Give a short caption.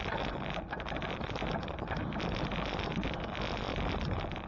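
Wind buffeting the microphone of a camera on a moving bicycle, over a steady rumble from the ride. A few sharp clicks or rattles cut through.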